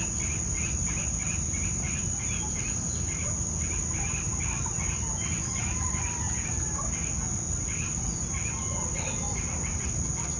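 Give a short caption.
Insects shrilling steadily in one high, unbroken tone, with birds chirping and trilling over it and a steady low rumble underneath.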